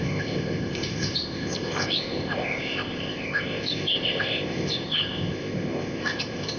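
Garden birds singing and calling: a scatter of short, high chirps and quick down-slurred whistles over steady background noise, loudest a little over three and a half seconds in and again about a second later.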